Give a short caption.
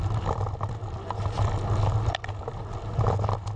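Wind rumbling on the camera microphone while riding a mountain bike.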